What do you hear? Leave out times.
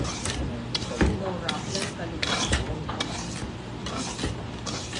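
Wire balloon whisk beating a thick creamy mixture in a stainless steel bowl.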